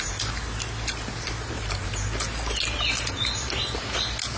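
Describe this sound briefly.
Close-up eating sounds: crisp bites and chewing of fresh cucumber slices, heard as a scattered run of short, sharp crunches.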